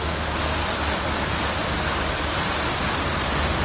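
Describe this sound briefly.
Aquarama Stargate S4 rollover car-wash gantry at work: rotating side brushes and water spray hitting the car, giving a steady rushing noise over a low, even hum.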